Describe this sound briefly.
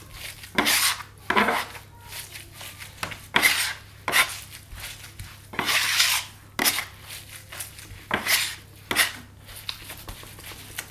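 Cleaver chopping and scraping minced lamb and beef with chopped red pepper, parsley and garlic on an end-grain wooden butcher block. The strokes come irregularly, some short and sharp and some longer scrapes, as the herbs are worked into the mince.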